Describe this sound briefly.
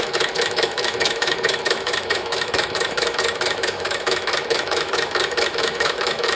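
The working miniature piston engine of a custom model semi truck running, a fast, even mechanical clatter that continues without a break.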